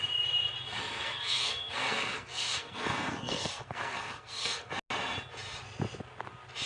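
A person breathing hard in quick, noisy breaths, about one a second.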